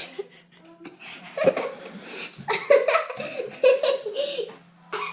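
A short sneeze right at the start, which the child puts down to her cat, then a child giggling and laughing in bursts for several seconds.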